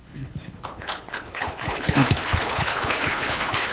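Audience applauding: a few scattered claps at first, swelling into steady clapping about one and a half seconds in.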